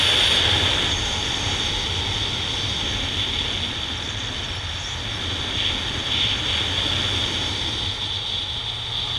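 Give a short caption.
Honda Nighthawk 750's air-cooled inline-four engine running steadily under way, heard from on the bike, with rushing wind noise.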